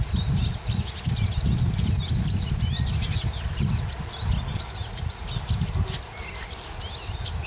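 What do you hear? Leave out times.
Small songbirds chirping and twittering in short, high calls over a low rumble.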